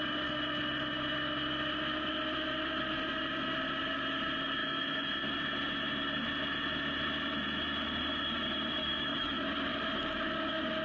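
Honda CB750 motorcycle engine running at a steady cruise, its pitch drifting slightly up and down, over a steady rush of wind noise.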